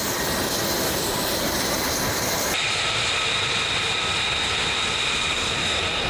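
Steady jet engine noise on an airfield: a continuous rumble, joined about three seconds in by a thin high whine.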